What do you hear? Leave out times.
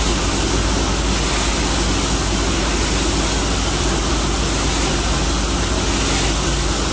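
Steady wind rumble on the microphone over a continuous low engine drone and the rush of water churned up by a launch running alongside a moving ship.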